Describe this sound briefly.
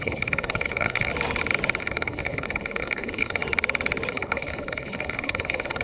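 A steady mechanical drone with a fast, even rattling flutter and a steady high hum.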